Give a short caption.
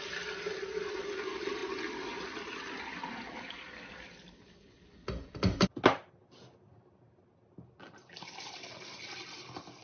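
Turkey stock poured from a bowl through a fine-mesh strainer into a stainless steel pot.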